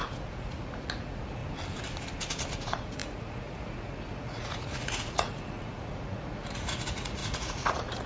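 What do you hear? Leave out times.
Hook knife carving out the bowl of a birch wood cup.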